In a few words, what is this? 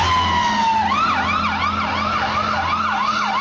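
siren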